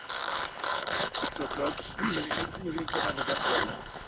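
Several people talking in the background at low level, with one sharp click or knock about halfway through.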